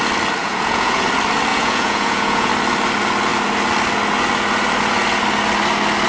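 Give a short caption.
Four-axle off-road trial truck's diesel engine running steadily under load as the truck crawls over rocky ground.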